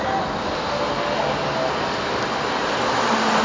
This is the main intersection of downtown New Paltz. It was taken outside the local Starbucks during a time where traffic was continuous and people were walking freely downtown. The recording was taken using a Snowball condenser mic with a sock over top to reduce the wind. It was edited using Garage Band on a MacBook Pro.
NY, USA, 28 October 2016, 16:00